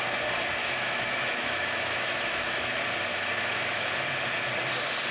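Steady mechanical drone of a servo-hydraulic loading rig running a fatigue test, its low hum shifting back and forth in pitch. A hiss comes in near the end.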